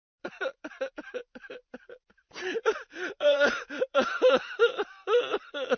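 High-pitched, rapid giggling laughter in quick bouncing syllables, starting about half a second in and getting louder about two and a half seconds in.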